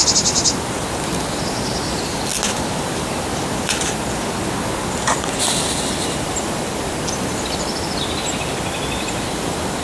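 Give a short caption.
Small birds calling.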